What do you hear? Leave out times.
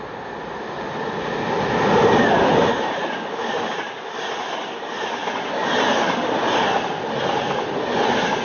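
Virgin Trains West Coast express passenger train passing through the station at speed.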